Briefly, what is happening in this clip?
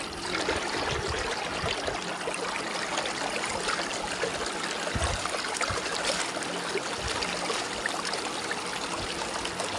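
Shallow stream water running and splashing around a pot as it is dipped and rubbed by hand, with occasional low thuds.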